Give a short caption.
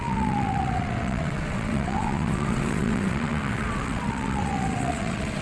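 A wailing siren.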